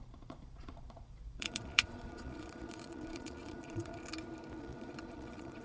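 Light clicks and small rattles as hands handle the opened Sonoff NSPanel Pro, with one sharper click about two seconds in. A faint steady hum sets in shortly before that click.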